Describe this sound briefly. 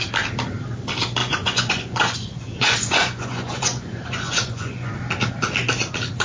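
A metal pick poking the tiny cut-out bits out of a green cardstock doily die cut, making irregular light clicks and paper taps, over a faint steady hum. The pieces have to be pushed out by hand because worn die-cutting plates leave them not fully cut.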